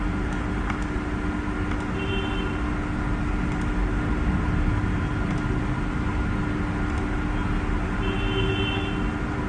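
Steady background hum and hiss, with a few faint clicks.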